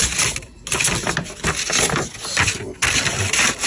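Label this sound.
paper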